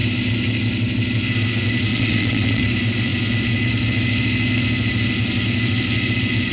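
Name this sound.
drone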